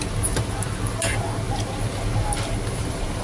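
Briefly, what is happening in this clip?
Chopsticks clicking against a metal pot while stirring and lifting noodles: a few scattered sharp clicks.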